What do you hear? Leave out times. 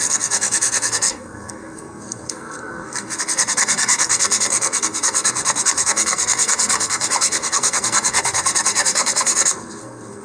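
150-grit sandpaper rubbed by hand along the leading edge of a paper-covered balsa fin, rounding it off.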